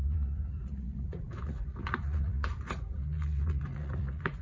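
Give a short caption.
Sleeved photocard being slid into a pocket of an Ultra Pro Platinum 9-pocket binder page: scattered light plastic clicks and rustles, over a low steady hum.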